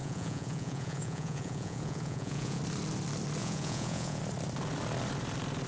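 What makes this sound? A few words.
dune buggy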